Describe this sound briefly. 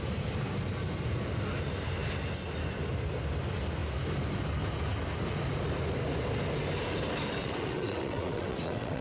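Double-stack intermodal well cars of a freight train rolling past close by: a loud, steady rumble of steel wheels on rail with many short clicks throughout.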